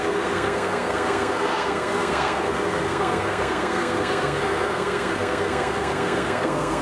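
Powder-coating booth's extraction blower running, a loud, steady rushing noise with a low hum.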